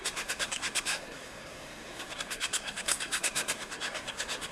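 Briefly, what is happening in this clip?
Worn drywall sanding block rubbed in quick back-and-forth strokes over baked polymer clay, a rhythmic rasping scratch. It sands gold mica paint back off the raised detail.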